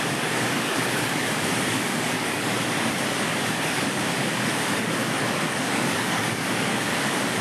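Heavy hailstorm with strong wind: hail and rain pouring down in a steady, dense rush of noise that does not let up.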